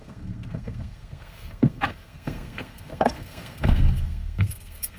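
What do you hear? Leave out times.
Van door opening and a person climbing into the driver's seat: a string of clicks and knocks.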